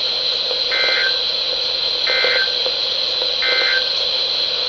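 Three short bursts of Emergency Alert System SAME data tones, the warbling end-of-message code, about 1.3 seconds apart, from a RadioShack Public Alert weather radio's speaker. A steady high-pitched whine runs under them.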